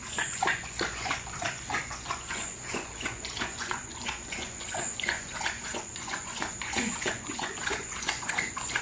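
American Bully puppy lapping water from a stainless steel bowl: rapid, repeated wet laps and splashes against the metal.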